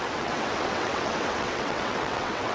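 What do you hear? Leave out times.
Ocean surf.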